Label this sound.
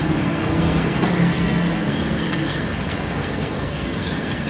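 engine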